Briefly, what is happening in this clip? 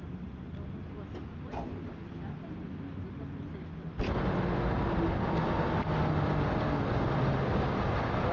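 Road traffic noise, a steady rushing with a low engine hum.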